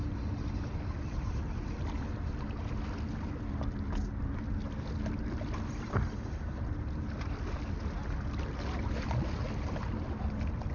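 Wind rumbling on the microphone over a steady low engine drone from boat traffic on the river, with a couple of faint clicks partway through.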